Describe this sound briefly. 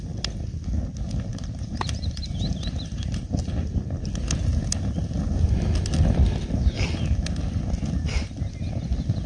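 Bacon medallions and tattie scones sizzling in a cast iron griddle pan over a campfire.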